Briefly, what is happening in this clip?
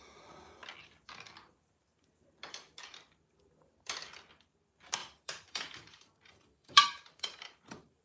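Domestic cat playing with a toy on a string.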